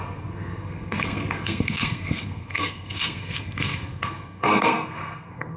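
Hand and metal spoon mixing dry flour and sugar in a plastic bowl: scratchy rustling with a run of light clicks, then a louder knock about four and a half seconds in.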